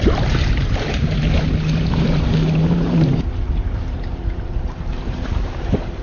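Wind buffeting the microphone over the steady drone of a boat engine, whose tone shifts about three seconds in.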